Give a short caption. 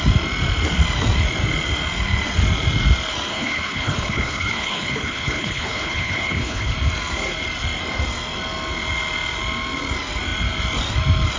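Steady mechanical drone of machinery running in a dairy barn: several level whining tones that waver slightly in a slow regular beat.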